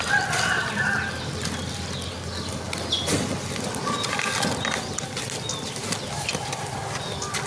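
Wood fire crackling and popping with many sharp clicks as raw cashew nuts roast in their shells among the embers. A few short bird-like calls sound in the background, about half a second in and again around three and a half to four and a half seconds in.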